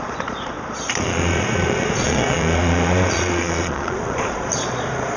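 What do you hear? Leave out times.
Electric bicycle motor whining as the bike rides past.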